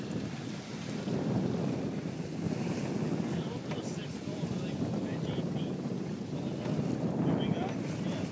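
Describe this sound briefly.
Wind buffeting the microphone on a sailboat under sail, with the wash of water along the hull; a steady, gusting rush.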